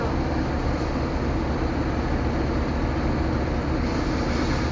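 Scania truck's diesel engine running steadily at low revs, heard from inside the cab during a slow maneuver. A soft hiss rises briefly near the end.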